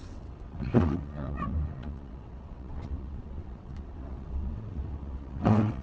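Car windshield wiper dragging across the wet glass, giving two short pitched squeals, about a second in and near the end, over the low rumble of the car driving slowly.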